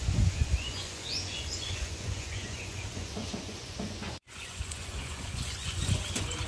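Outdoor ambience with birds chirping in short high calls; the sound drops out briefly about four seconds in, and then water from a garden hose splashes over green mangoes being rinsed in a tray.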